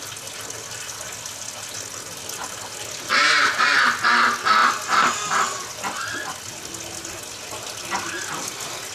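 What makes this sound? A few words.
duck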